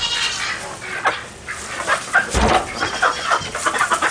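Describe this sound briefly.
Chickens squawking and clucking in alarm as they are caught and picked up by hand, over rustling in straw bedding and a few thumps.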